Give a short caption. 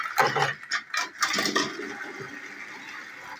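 Battery-powered TrackMaster toy train engine whirring along plastic track, its small motor and gears running steadily.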